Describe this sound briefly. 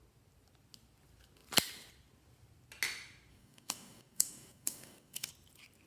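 Plastic candy-shaped container of orange jelly slime being handled and opened.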